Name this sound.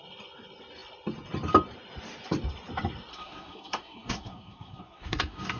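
person moving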